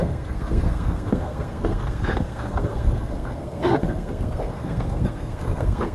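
Wind rumbling on the microphone aboard an open fishing boat, with a few scattered knocks and rattles from gear being handled.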